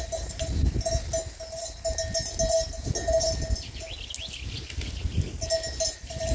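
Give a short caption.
Bells on grazing livestock clanking over and over as the animals move.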